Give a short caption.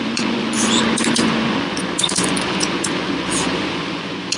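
Computer keyboard typing: sharp key clicks in irregular bursts with short pauses between.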